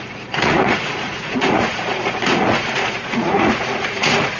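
Pull-handle salad spinner being pumped: sharp plastic clacks about once a second as the handle is pulled up and pushed down, with the gear and spinning basket whirring between strokes.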